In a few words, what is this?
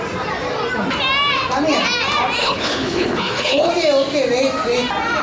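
children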